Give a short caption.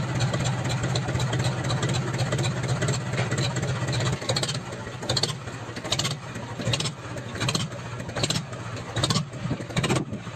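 Tractor engine running steadily.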